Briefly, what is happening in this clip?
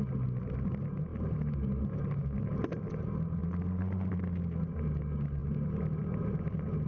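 Quad bike engine running as it is ridden over rough ground, its pitch rising and falling with the throttle.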